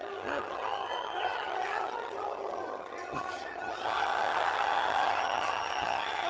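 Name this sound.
crowd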